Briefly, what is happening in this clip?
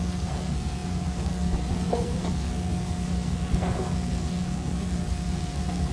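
Steady low background hum with a faint higher tone held throughout, and a handful of light clicks and taps as small metal motor-brush parts are fitted by hand.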